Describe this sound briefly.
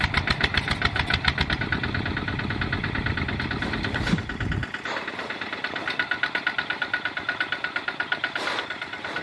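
Single-cylinder diesel engines of Kubota ZT155 two-wheel walking tractors running steadily under load as they haul trailers of rice sacks, with a fast, even chugging beat.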